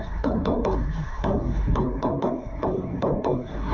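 A pen or stylus tapping and knocking on the glass of an interactive display as words are handwritten on it: sharp, irregular taps, several a second.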